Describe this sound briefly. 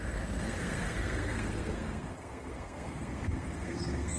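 Outdoor street ambience on a snowy town street.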